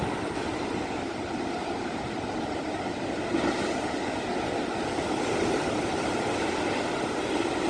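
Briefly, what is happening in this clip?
Sea surf breaking on a beach: a continuous rush of waves, swelling and easing slightly.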